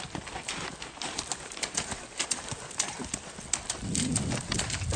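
Horse cantering on sandy forest ground: a run of quick hoofbeats, growing louder and deeper from about three and a half seconds in as the horse comes close.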